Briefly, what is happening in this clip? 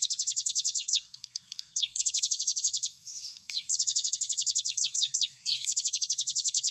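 Caged cigun, a small prinia, singing its long rattling trill ('ngebren').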